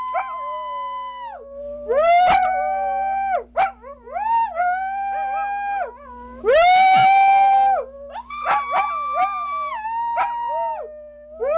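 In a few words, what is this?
dog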